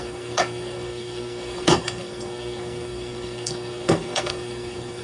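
Small metal hand tool working the end of an electrical wire: a few sharp clicks, the loudest about two seconds in and a close pair near four seconds, over a faint steady hum.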